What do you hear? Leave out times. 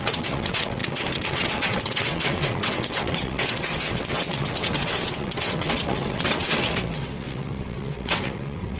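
Hail and heavy rain drumming on a car's roof and windscreen, heard from inside the cabin.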